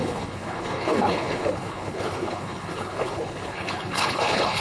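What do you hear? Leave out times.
Hooked channel catfish thrashing at the water's surface beside the boat, splashing in irregular bursts.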